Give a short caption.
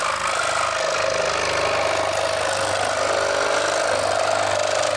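Einhell TC-SS 405 E electric scroll saw running steadily, its reciprocating blade cutting a thin strip of wood. The saw is vibrating a lot, which is put down to the rubber mat beneath it.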